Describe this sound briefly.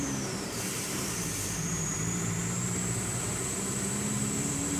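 Mercedes-Benz OM 904 LA four-cylinder turbo diesel of an OF-1418 bus pulling away and accelerating through the gears.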